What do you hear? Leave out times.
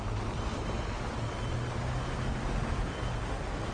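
Steady outdoor background rumble with no clear single source, like wind on the microphone mixed with distant road traffic.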